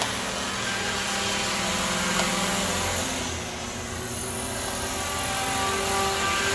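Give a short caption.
Thunder Tiger Mini Titan electric RC helicopter in flight overhead: a steady whine of motor and rotor blades. It grows louder and softer as the helicopter moves nearer and farther away.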